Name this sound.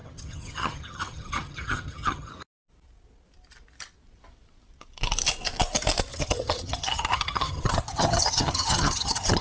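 ice chewing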